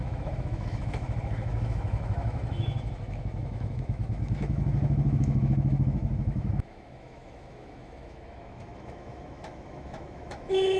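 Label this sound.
motorcycle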